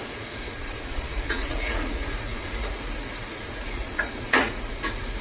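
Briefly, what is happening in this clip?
A metal spoon stirring chicken and potato curry in an aluminium pot, clanking and scraping against the pot a dozen or so times.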